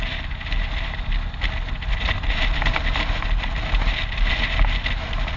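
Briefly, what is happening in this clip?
Wind rushing and buffeting over the microphone of a moving motorcycle, with the bike's engine running underneath at a steady road speed. A thin, steady high whine runs through it.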